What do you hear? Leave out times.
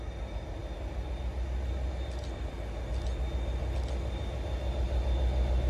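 Class 57 diesel locomotive with an EMD 645 two-stroke V12 engine, running as it approaches and passes along the platform.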